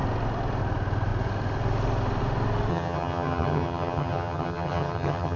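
Motorcycle engine running steadily at cruising speed, with road and wind noise.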